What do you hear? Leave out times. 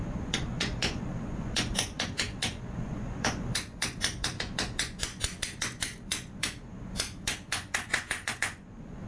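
A small hammer tapping a new oil sight glass into its bore in a Monarch Model K lathe's cast casing, seating the press-fit glass.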